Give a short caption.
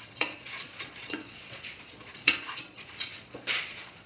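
Metal spatula stirring split mung beans, onion and chillies in a stainless steel pressure cooker: irregular scrapes and clinks of metal on metal, some strokes leaving a short ring from the pot.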